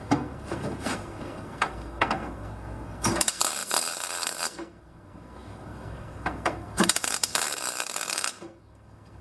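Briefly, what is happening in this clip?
MIG welder stitching a sheet-steel rust-repair patch into a car floor pan.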